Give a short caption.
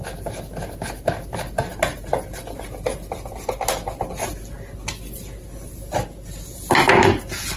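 Hands handling a plastic project box and a printed adhesive label.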